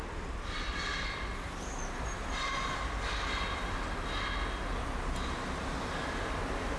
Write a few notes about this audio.
a slow walk through stefan rummel's sound installation, 'within the range of transition', which is placed in a passageway between a quiet courtyard and maribor's main square. recorded quasi-binaurally.